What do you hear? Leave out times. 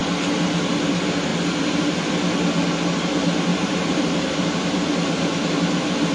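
Steady motor hum with an even hiss, an appliance or fan running without change.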